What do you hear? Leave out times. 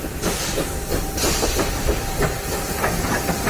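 Small steam tank locomotive pulling a train over a level crossing: steady chuffing of its exhaust with bursts of steam hiss, growing louder as it draws near and passes. The wheels clatter over the rail joints.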